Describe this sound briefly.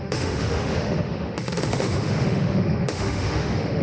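Aerial firework shells bursting overhead.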